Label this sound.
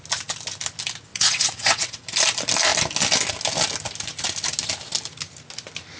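card pack wrapper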